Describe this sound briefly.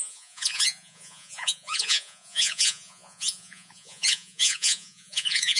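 Asian glossy starling (cucak keling) singing continuously.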